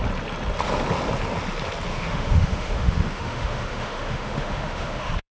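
Steady rushing outdoor noise with an uneven low rumble, broken by a brief dropout to silence near the end.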